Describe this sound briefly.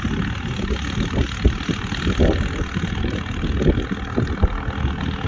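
Modified Willys-style jeep's engine running steadily as it tows a harrow across a field, growing louder as it drives toward and close past the listener.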